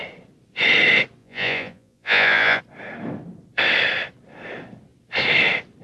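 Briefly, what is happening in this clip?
Laboured, gasping breathing.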